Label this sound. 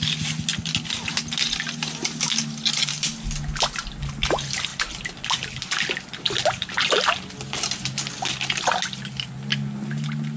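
water splash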